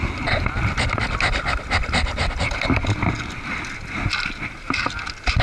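River cobbles clicking and knocking against one another as people move over and handle stones on a gravel bar, irregular and close, with a few louder knocks about three seconds in and near the end.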